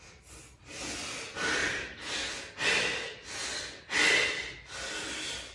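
Heavy, rapid breathing of a weightlifter bracing under a loaded barbell. About seven quick breaths in a row start about half a second in.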